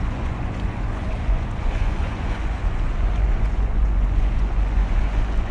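Wind buffeting the microphone outdoors: a steady low rumble with a hiss over it, with no distinct events.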